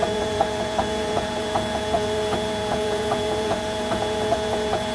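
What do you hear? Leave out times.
Prusa i3 MK2S 3D printer running its first print layers: the stepper motors whine steadily at a few fixed pitches, with quick, uneven ticks as the print head changes direction.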